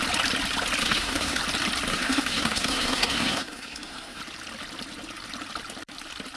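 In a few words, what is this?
water tap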